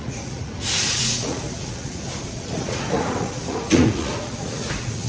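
Kitchen clatter: a short hiss about a second in and a sharp knock about four seconds in, over a steady low hum.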